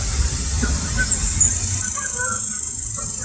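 A high, thin buzzing trill from an insect, starting about one and a half seconds in and lasting nearly two seconds, steady in pitch with a fast pulsing beat.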